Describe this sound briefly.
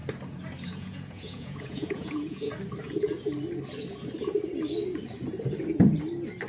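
Pigeons cooing over and over.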